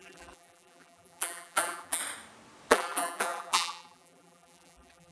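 Ping-pong ball bouncing on a hard tile floor: three quick bounces, then after a short gap four more, each a sharp ringing tick.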